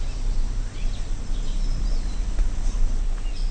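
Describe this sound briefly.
Outdoor ambience of wild birds chirping and calling over a steady low rumble.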